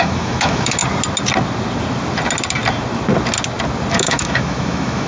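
Socket ratchet clicking in several short runs as a nut is run down onto the upper control arm bolt, while the bolt head is held with a combination wrench.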